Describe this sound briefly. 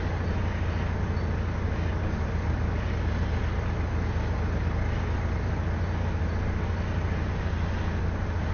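Ford 555E backhoe loader's diesel engine running steadily while the machine is driven and turned.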